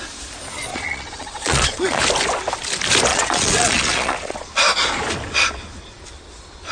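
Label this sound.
gasp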